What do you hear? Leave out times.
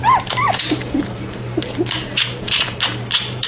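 A black puppy sucking and mouthing a rubber pacifier: a string of wet smacking clicks.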